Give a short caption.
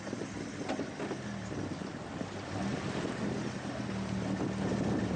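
Open safari vehicle's engine running as it drives through tall grass and shallow water.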